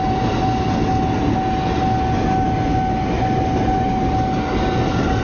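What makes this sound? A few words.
train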